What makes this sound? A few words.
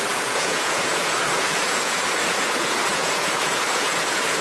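running water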